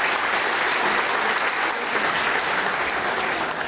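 A theatre audience applauding steadily, a welcome for a performer coming on stage.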